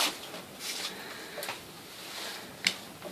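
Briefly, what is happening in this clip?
A Jack Russell Terrier puppy play-fighting with a cat.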